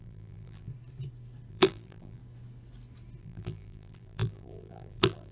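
Trading cards being flipped through by hand, their edges giving four sharp snaps and a few softer ticks over a steady low hum.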